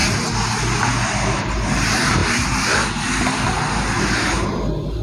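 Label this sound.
board eraser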